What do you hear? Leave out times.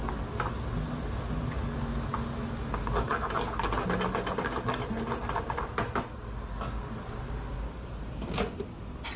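An egg, chopped garlic and eringi mushroom sizzling in butter and olive oil in a frying pan.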